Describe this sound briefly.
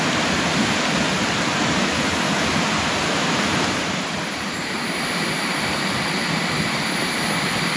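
Steady hiss of rain falling on the forest and tarps.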